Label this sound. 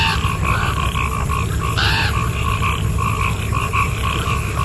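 frog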